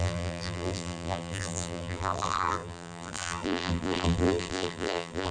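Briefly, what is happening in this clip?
Close-miked ASMR eating: a person chewing and crunching food right at the microphone, with sharp, irregular crunches and wet mouth clicks.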